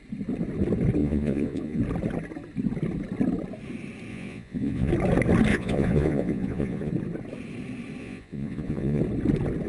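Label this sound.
underwater water noise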